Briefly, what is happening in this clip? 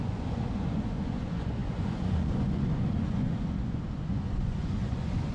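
Wind buffeting the microphone as a steady low rumble, with the wash of surf on a stony seashore underneath.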